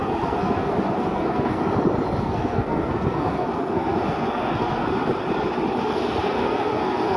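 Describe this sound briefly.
Jet engines of a Boeing 737-400 freighter running with a steady, even noise as the aircraft rolls along the runway.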